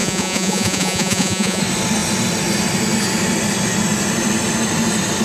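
Chinese laser cutter running a cut through corrugated cardboard: the steady rushing noise of its fans and air assist, with a low hum.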